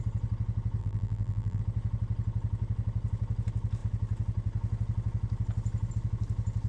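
Tractor engine idling, loud and steady with a fast, even pulsing beat.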